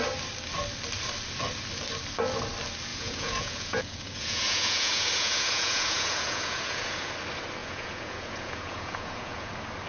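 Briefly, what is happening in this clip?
A wooden spoon stirs and scrapes rice, black beans and corn frying in a pan.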